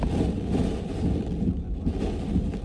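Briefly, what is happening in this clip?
Hurricane wind and rain buffeting: a loud, low rushing noise that surges and eases in gusts without letting up.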